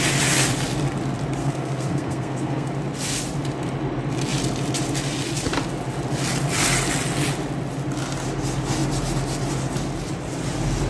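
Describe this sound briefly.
Plastic sheet crinkling and rustling in several short bursts as floured dough is pressed and lifted on it, over a steady low hum.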